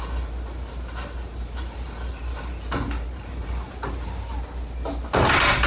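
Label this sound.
door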